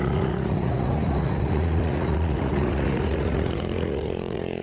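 A motor vehicle passing close by on the road, its engine giving a loud low drone that eases off about four seconds in.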